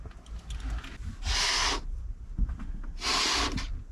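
Fabric rustling twice as a blanket is handled and hung over a van's front windows, each swish about half a second long.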